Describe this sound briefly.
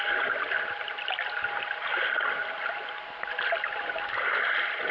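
Underwater sound picked up by a GoPro in its waterproof housing: a muffled, shifting water rush with scattered faint clicks and crackles, and a faint steady tone underneath.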